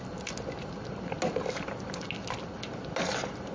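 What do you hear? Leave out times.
A metal spoon stirring soup in a stainless steel pot.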